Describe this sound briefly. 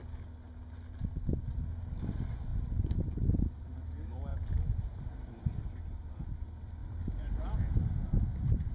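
Toyota Tacoma pickup's engine running at low revs, a steady low rumble that swells as the truck crawls up onto a boulder.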